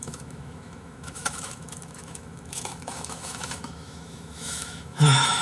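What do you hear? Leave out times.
Small clicks and paper rustling from a paper food box being handled at a desk.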